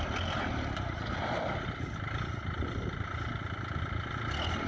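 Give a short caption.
Kubota L2501D compact tractor's 25 hp three-cylinder diesel running steadily as the tractor drives, its note shifting a little in pitch, with scattered light knocks and rattles.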